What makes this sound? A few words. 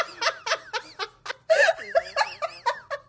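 laughter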